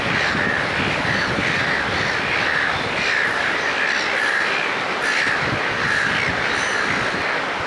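Harsh bird calls repeating over and over, over a steady wash of breaking surf.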